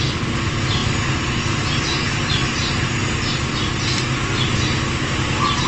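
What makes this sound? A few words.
birds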